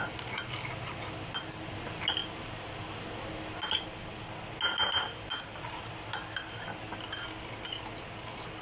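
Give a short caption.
Metal spoon clinking and scraping against a ceramic bowl while stirring spices into a liquid: irregular taps.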